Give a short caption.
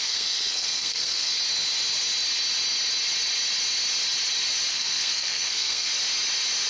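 Waterjet cutting machine: a steady hum with several fixed tones.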